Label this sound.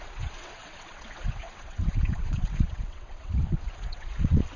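waves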